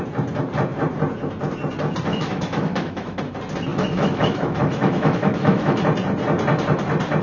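Bristle brush scrubbing oil paint onto canvas in rapid short strokes, several scratchy strokes a second.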